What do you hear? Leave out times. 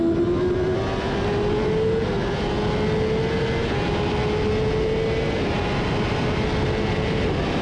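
2021 Kawasaki ZX-10R's inline-four engine at full throttle out of a corner, its pitch climbing steeply.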